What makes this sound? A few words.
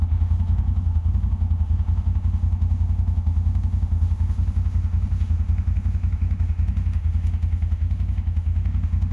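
ATV engine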